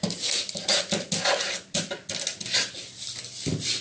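Felt-tip marker writing on a large sheet of paper: a quick series of short, faint scratching strokes as the tip is drawn across the paper.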